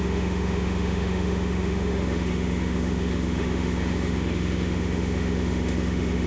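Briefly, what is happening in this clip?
Kubota compact tractor's diesel engine running at a steady speed while the tractor drives along. It holds the same even drone throughout, with no change in pitch or loudness.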